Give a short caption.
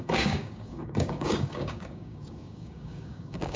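Plastic grocery packaging and bags crinkling and rustling as items are handled in a cardboard box, with scattered knocks from packages being moved.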